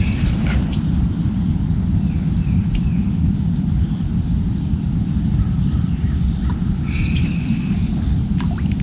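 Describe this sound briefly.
Low wind rumble on the microphone.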